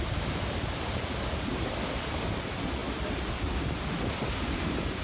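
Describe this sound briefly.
Steady roar of a large waterfall, Athirappilly Falls, its water plunging onto the rocks below in a dense, even rush with a deep rumble.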